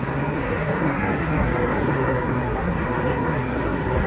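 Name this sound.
subway train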